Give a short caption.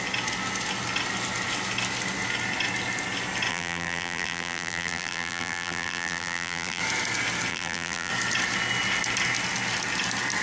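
Model freight train rolling over the layout's track, its wheels clicking rapidly over rail joints and turnouts, with a shifting squeal from the wheels. It grows steadily louder as the train approaches.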